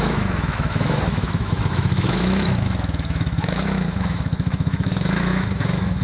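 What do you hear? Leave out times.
A 110 cc ATV's single-cylinder four-stroke engine runs as the quad is ridden. It revs up and drops back several times.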